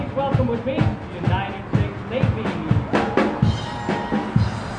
neoscenes: Young Marines practicing for parade
Prescott, AZ, USA, 1 July 2011, 19:49